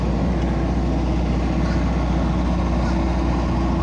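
A steady low engine-like drone with an even outdoor noise over it, unchanging throughout.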